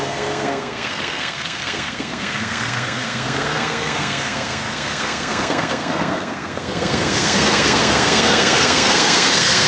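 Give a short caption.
Off-road Jeep Wrangler's engine revving in several rising pulls as it churns through mud.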